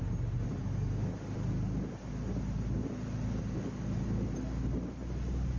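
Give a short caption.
A tour boat's engine runs with a steady low drone as the boat moves out of the harbour, with wind buffeting the microphone.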